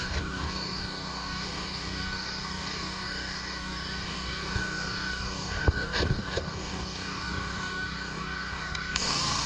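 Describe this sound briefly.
Small gas engine of a pressure washer running steadily, with a few light knocks.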